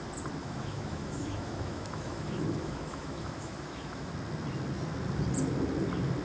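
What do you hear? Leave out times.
Small songbirds chirping: short, very high chirps in quick runs of three or four, with single chirps in between. A steady low rumble runs underneath.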